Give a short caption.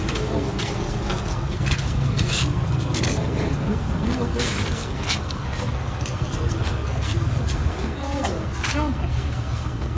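Indistinct voices of people in the background over a steady low rumble, with scattered short knocks and clicks.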